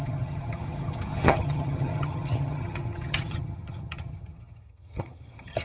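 A low steady hum, like a running motor, that dies away about four and a half seconds in. A sharp knock about one and a half seconds in, with a few lighter clicks later, from the wooden treadle loom being worked.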